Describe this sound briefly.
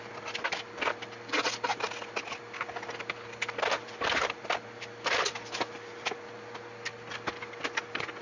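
Plastic body covers and parts of a Singer Simple sewing machine being handled and fitted back on, making irregular clicks, knocks and short scrapes.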